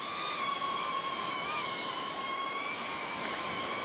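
DJI Neo mini drone's propellers whining at a steady high pitch with a row of overtones, the pitch wavering slightly now and then, over a steady hiss of wind.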